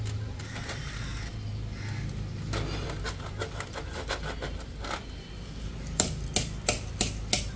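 Sharp metallic taps, about three a second, start about five and a half seconds in, likely tools striking metal during truck wheel work. Before them there are only faint scattered clicks over a low steady hum.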